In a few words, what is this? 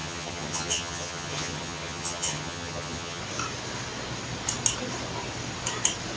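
computer mouse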